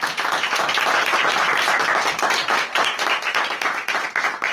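A few people clapping, a steady round of applause that eases a little in the last couple of seconds.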